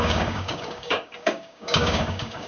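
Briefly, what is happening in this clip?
A 1989 Arctic Cat Jag 340 snowmobile's two-stroke engine being pull-started by its recoil rope, about five pulls, each a whir of the cord with the engine cranking over and a click as the rope snaps back. It turns over without firing: the fuel lines and tank sat dry all off-season, and fuel has not yet reached the carburettor.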